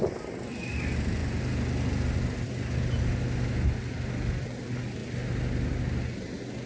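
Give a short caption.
Outdoor wind buffeting the microphone in gusts, a low rumble that drops away and comes back several times.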